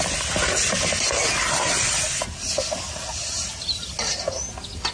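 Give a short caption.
Diced onions and lamb pieces frying in hot oil in an aluminium pot over a wood fire, with a metal ladle clinking and scraping against the pot as the food is stirred.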